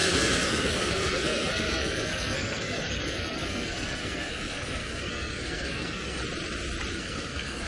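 Steady outdoor background noise: an even hiss with a low rumble underneath, no distinct events, easing slightly in level.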